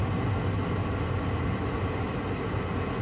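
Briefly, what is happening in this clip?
Steady road and engine noise heard inside a moving car's cabin, slowly getting quieter.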